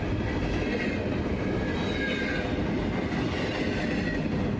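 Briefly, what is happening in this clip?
Freight train of double-stack intermodal well cars rolling past at close range: a steady loud rumble and clatter of steel wheels on the rails. Faint high ringing tones from the wheels come and go over it.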